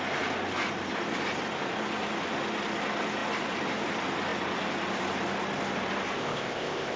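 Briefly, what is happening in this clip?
The Cummins diesel engine of a 1930 Moore Speedcrane model 1500 running steadily, heard from inside the crane's machinery house among its gears and drums. A few sharp metallic clanks cut through.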